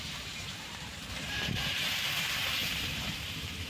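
Water poured into a pan of hot oil and fried potatoes, hissing and sizzling as it hits the oil. The hiss eases, then swells again about two seconds in as more water goes in, just after a soft knock.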